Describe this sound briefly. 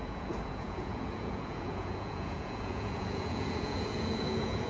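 Stadler FLIRT electric multiple unit moving past along a station platform.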